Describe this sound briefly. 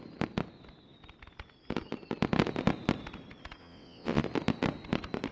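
Fireworks display.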